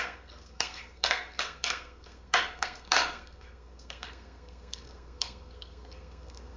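Metal spoon stirring thick fonio porridge in a glass bowl, clinking and scraping against the glass several times over the first three seconds, then going quieter.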